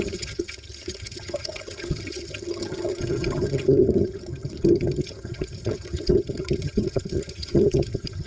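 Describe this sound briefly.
Muffled underwater sound heard through an action camera's housing: water swishing and gurgling as the diver moves, with a few sharp knocks at irregular moments.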